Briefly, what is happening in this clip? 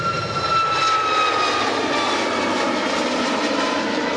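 Jet airliner passing close by. Its engine whine grows louder.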